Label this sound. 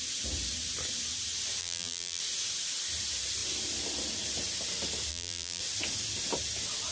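pressure cooker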